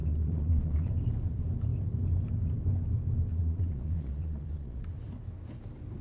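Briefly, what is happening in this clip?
Hyundai i20 coupé heard from inside the cabin while driving: a low, steady rumble of the 1.0-litre turbocharged three-cylinder engine and the tyres.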